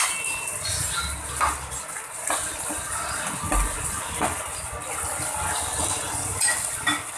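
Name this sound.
stirring spatula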